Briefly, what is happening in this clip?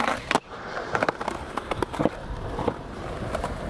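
Skateboard rolling with a continuous rumble of the wheels, broken by many sharp clacks and knocks of the board throughout.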